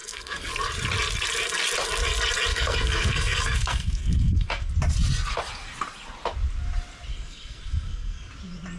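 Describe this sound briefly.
Chicken pieces frying in hot oil in a cast-iron caldero over a wood fire.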